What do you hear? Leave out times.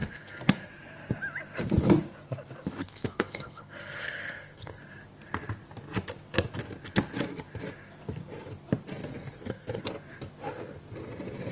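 Irregular knocks, taps and scrapes on a cardboard box as a cat inside bats its paw through the hand-holes at a screwdriver poked in from outside, paw and tool striking and scratching the cardboard.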